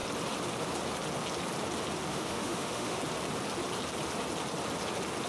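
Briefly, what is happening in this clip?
Steady rain sound, an even hiss with many fine drop ticks and no rise or fall in level, used as the masking track of a subliminal recording.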